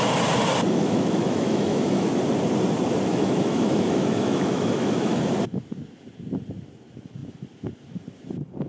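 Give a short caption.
Small mountain stream cascading over rocks, a loud steady rush of water whose tone changes abruptly several times as the shots change.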